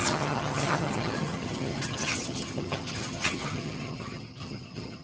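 Muffled, noisy audio from a phone video recorded outdoors. It is a steady rough haze with faint, indistinct voices under it, and it grows steadily quieter toward the end.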